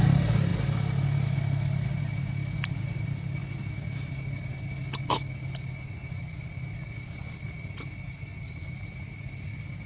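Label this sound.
vehicle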